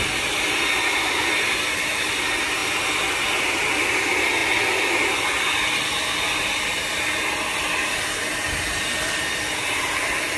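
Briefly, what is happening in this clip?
Small handheld electric hair dryer running continuously.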